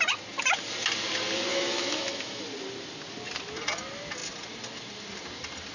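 Small metal clicks and taps of a screw and washer being handled and started by hand into an aluminium cooling panel beside a car's corner light, with one sharper knock about a second in and light rustling.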